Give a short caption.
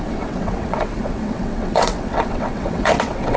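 Hands working a nylon cable tie around a fitting on a clear acrylic frame: scattered small clicks and scrapes.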